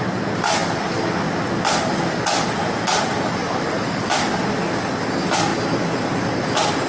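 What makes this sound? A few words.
drum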